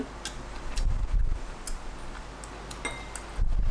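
Light clicks of snail shells against a ceramic plate as cooked river snails are picked out one by one; the click about three seconds in rings briefly. Dull low thuds come about a second in and again near the end.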